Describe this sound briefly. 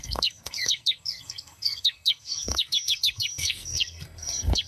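Bar-winged prinia (ciblek) singing.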